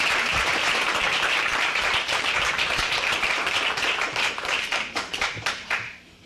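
Audience applauding: dense clapping that thins out into a few scattered claps and stops about six seconds in.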